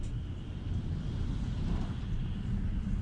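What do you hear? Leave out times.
Cabin noise inside a GAZ A64R45 minibus on the move: a steady low rumble of the engine and the road.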